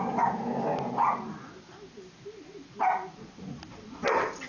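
Dog barking in play, about five short, sharp barks spread unevenly, the loudest one near the end.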